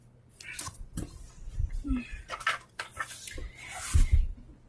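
Handling noise: scattered light clicks, taps and rustles as someone moves close to the microphone, with a brief low sound about two seconds in.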